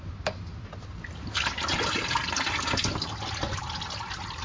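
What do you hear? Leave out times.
Automatic transmission fluid draining from the valve body into a drain pan as the filter is pulled.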